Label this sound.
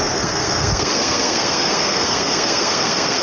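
river rapids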